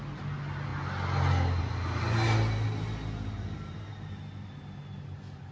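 A passing motor vehicle's low rumble that swells about one and a half seconds in, then fades away.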